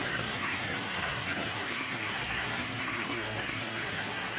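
Steady rushing noise, even and unbroken, with no distinct knocks or clicks in it.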